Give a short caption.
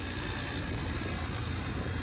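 Four-wheeler (ATV) engine running steadily under way, a constant low drone with only slight changes in pitch.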